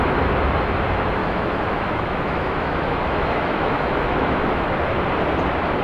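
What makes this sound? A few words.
jet airliner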